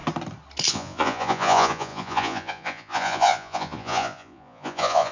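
Hasbro Beyblade Burst spinning tops (Union Achilles A5 and Cosmic Dragon) spinning in a plastic stadium, scraping across the floor and clashing with rapid clicks and knocks. There is a short lull about three and a half seconds in, then the clashing picks up again.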